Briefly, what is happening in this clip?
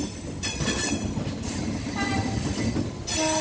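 Sri Lanka Railways Class S11 express train running, heard from the carriage side.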